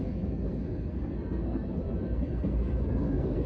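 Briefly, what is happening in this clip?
Freight train cars rolling past close by at speed: a steady, loud low rolling noise of steel wheels on rail.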